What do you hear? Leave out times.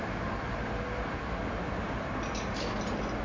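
Interior of a DÜWAG Kurbelwagen tram, heard from inside the car. First come scattered clicks and knocks while the tram is quiet.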